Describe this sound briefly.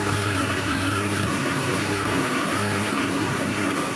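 Usha mixer grinder motor running at full speed, grinding soaked dal with a little water into a smooth paste.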